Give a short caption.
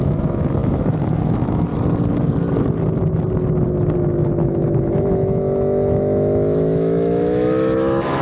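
Sport motorcycle engine at track speed over heavy wind rush on the microphone, its pitch falling and rising as the bike brakes hard and changes gear.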